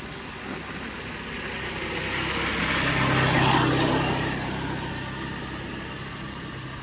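A motor vehicle driving past: an engine sound that grows louder to its loudest about three and a half seconds in, then fades away.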